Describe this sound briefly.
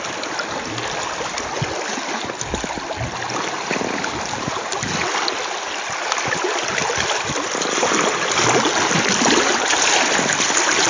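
River water rushing and splashing over a shallow, fast stretch around a small rowing boat, with scattered sharp knocks.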